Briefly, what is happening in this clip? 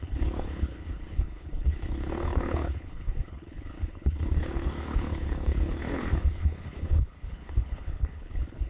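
Dirt bike engine under hard riding, revving up and falling back many times as the throttle is worked. A heavy low rumble of wind and bumps hits the camera microphone throughout.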